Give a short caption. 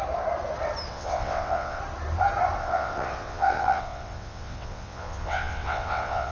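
Domestic fowl calling in two runs of repeated, evenly pitched calls, with faint high chirps of small birds.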